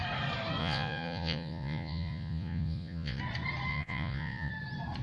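Roosters crowing: one crow tails off in the first second, and a longer crow runs from about three seconds in until shortly before the end.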